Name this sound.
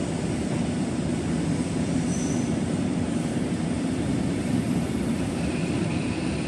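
train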